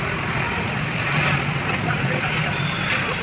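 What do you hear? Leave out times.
Busy street background noise of traffic, with a few short clicks.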